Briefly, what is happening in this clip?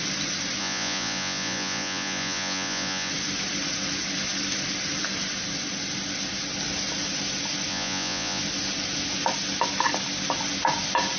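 Carrot and onion strips sizzling steadily in oil in a nonstick frying pan. A wooden spatula clicks and knocks against the pan while stirring.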